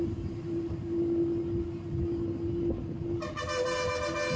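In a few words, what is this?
bus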